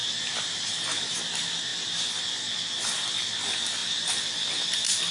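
Steady, high-pitched drone of insects in the trees, with a few faint scattered ticks.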